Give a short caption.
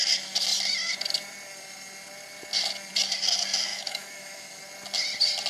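Homemade record player running: a hobby servo motor spinning a 45 single whirs and grinds steadily, loud for the job.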